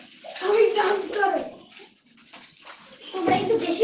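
Children's voices: boys talking and laughing over one another, with no clear words, in a small room.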